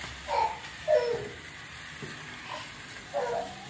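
Battery-powered toy cars running on a plastic racing track: a faint, steady whirring hiss with a few short, faint sounds mixed in.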